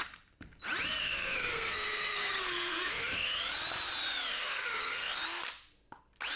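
Cordless drill with a 5/8-inch bit boring out the worn plastic hub of a lawn mower wheel: the motor whines, its pitch sagging and recovering twice as the bit loads up in the plastic. It stops briefly near the end, then starts again.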